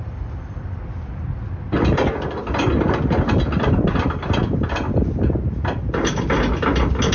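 Flatbed trailer strap winch being turned by hand, its pawl clicking in a rapid, uneven run as the spool takes up a cargo strap. The clicking starts about one and a half seconds in.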